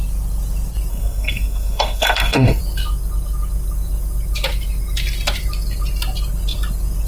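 Plastic clicks and knocks of a single-DIN car head unit being pulled from the dash and its wiring-harness plugs being handled, with a cluster of sharper knocks about two and a half seconds in and a few lighter ticks afterwards.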